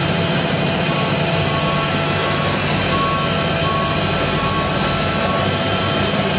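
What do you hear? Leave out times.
Okuma MU-500 five-axis CNC machining center milling a ring-shaped metal workpiece in simultaneous five-axis motion: a steady machine-and-cutting noise with several high whining tones over a low hum.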